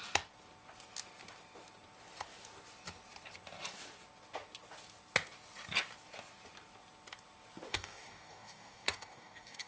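Irregular small clicks and taps, a few of them sharper, as a thin pry tool works between an iPhone 5's front screen assembly and its aluminium shell, prying the screen loose.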